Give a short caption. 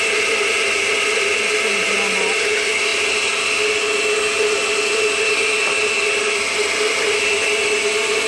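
Glass-jar countertop blender running steadily at speed with a constant whine, blending a liquid lemon-juice and olive-oil marinade.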